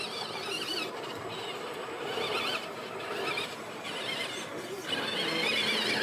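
Scale RC rock crawler's electric motor and gear drive whining as it climbs rock, the high pitch wavering up and down with the throttle.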